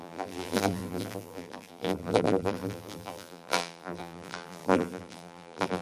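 Sliding gangway doors between the cars of a 227-series electric train being pulled open and sliding shut, with about half a dozen sharp knocks and bangs of the door panels.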